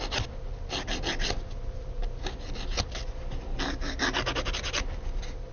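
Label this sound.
nail file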